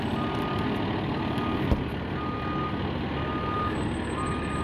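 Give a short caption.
Fire engine backing up.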